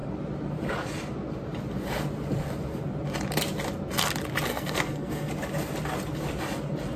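A fabric tote bag being packed and handled: irregular rustling, crinkling and scraping as things are pushed into it and the cloth is worked.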